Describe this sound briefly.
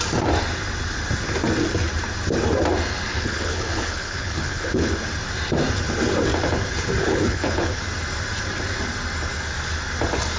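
A wooden spoon stirs a thick sesame-and-hazelnut paste in a metal pot, scraping in an irregular rhythm with occasional sharp knocks against the pot, several of them louder. A steady hiss runs underneath.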